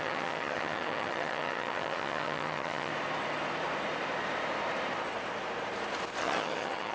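Diesel engine of a three-axle double-decker bus idling at a standstill, a steady mechanical running sound with a faint high whine. A short burst of hissing noise comes about six seconds in.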